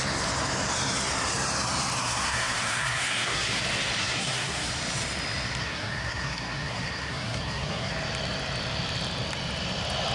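Airbus A320 jet engines at takeoff thrust as the airliner climbs away, a steady roar. A hollow sweep in pitch passes through the roar, strongest about three seconds in.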